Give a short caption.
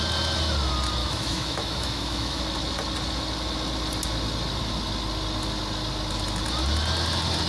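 Volvo D10A-245 six-cylinder diesel of a Volvo Olympian double-decker bus pulling under load, with a whine that rises and falls in pitch.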